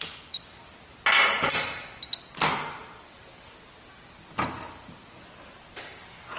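Small metal clinks and scrapes as the feed-handle hub of a vintage Delta drill press is worked loose with a steel pin and taken off its shaft. About five separate sounds, the loudest a scrape between one and one and a half seconds in.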